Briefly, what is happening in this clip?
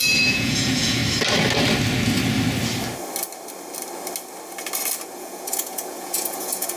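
Sheet-metal product guides being fitted by hand to a banding machine and fastened with knobs: scattered small metallic clinks and clicks.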